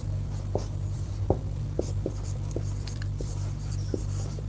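Marker pen writing on a whiteboard: a scatter of light taps and scratches from the tip as letters are formed, over a steady low hum.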